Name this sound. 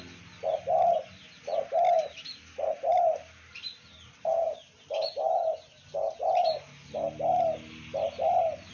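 dove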